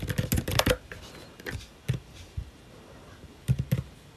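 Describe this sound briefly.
Typing on a computer keyboard: quick runs of key clicks in short bursts with brief pauses between them.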